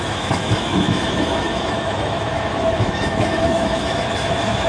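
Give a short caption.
A Manchester Metrolink M5000 tram passing close by on street track.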